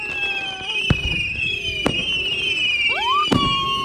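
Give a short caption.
Fireworks going off: three sharp bangs of bursting shells, amid high whistles that glide up and down.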